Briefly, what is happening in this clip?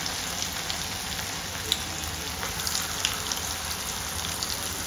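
Masala-coated bitter gourd slices deep-frying in hot oil: a steady sizzle with scattered sharp pops.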